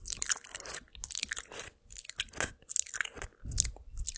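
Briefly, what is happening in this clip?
Wet ASMR mouth sounds made right at a Blue Yeti condenser microphone: a dense run of sharp tongue and lip clicks and smacks, with a few longer, softer breathy stretches.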